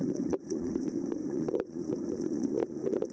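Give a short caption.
Underwater ambience picked up by a submerged camera: a dense, muffled rumble of water with constant fine crackling clicks.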